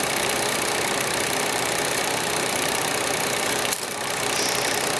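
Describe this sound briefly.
Steady mechanical running noise with a faint constant tone.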